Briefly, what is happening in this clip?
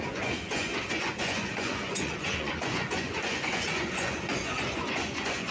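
Loaded coal hopper wagons of a goods train rolling past, their wheels clattering over the rail joints in a steady, repeating rhythm over a continuous rumble.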